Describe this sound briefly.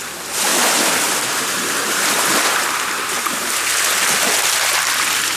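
Choppy sea washing up on a shore.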